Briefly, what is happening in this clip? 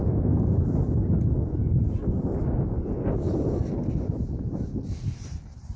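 Gusting wind buffeting the microphone.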